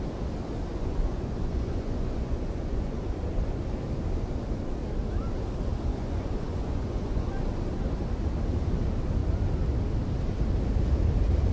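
Deep, distant rumble of a Falcon 9 rocket's nine Merlin engines climbing after launch, mixed with surf and wind on the microphone, growing steadily louder toward the end.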